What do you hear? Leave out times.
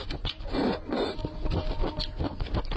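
Close-miked eating of thick noodles in sauce.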